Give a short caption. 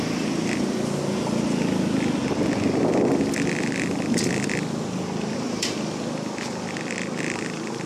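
A mamachari city bicycle being ridden on a paved sidewalk.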